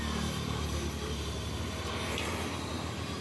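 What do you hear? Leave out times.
Oxy-acetylene cutting torch hissing steadily as it cuts through the steel shell of a motorcycle muffler.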